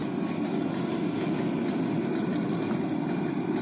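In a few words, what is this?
forge burner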